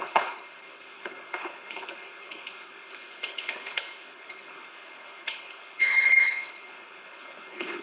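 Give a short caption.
Bread machine's control panel beeping as its buttons are pressed: one longer beep.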